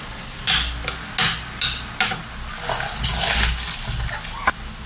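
A knife knocking against cucumbers on a wooden cutting board, about four sharp knocks in the first two seconds, then a soft wet rustle of hands tossing dressed cucumber pieces in a metal bowl.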